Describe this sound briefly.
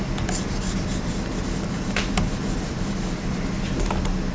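A pen stylus scratching and tapping on a graphics tablet, with scattered light clicks over a steady low hum.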